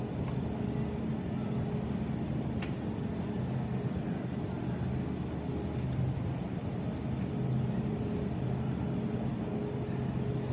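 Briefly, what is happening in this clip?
Steady low hum of a supermarket's ventilation and refrigerated display cases.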